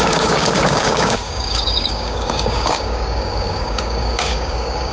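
Insects chirping steadily in a high, thin tone. Over the first second or so a louder rushing noise plays on top of them and then cuts off abruptly.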